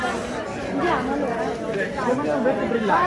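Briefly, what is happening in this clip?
Several people talking at once in overlapping, indistinct conversation.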